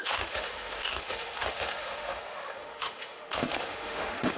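Fireworks going off: a string of about seven sharp bangs at irregular intervals, two of them close together about a second in.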